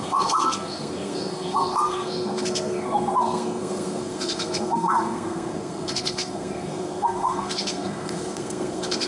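Asian koels giving short, low calls, singly and in quick pairs, every second or two. Smaller birds chirp faintly higher up, over a faint steady hum.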